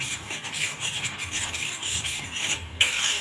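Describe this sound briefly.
A spatula stirring and scraping a thick masala paste as it fries and sizzles in a pan.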